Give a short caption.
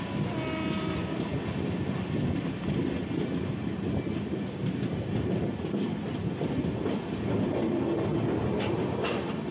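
Rumble and clickety-clack of train wheels running over rail joints, heard from the open door of a moving train while a Central Railway EMU suburban train runs alongside on the next track.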